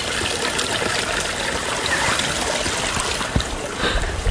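Spring water trickling steadily from a clootie well, with a low rumble near the end.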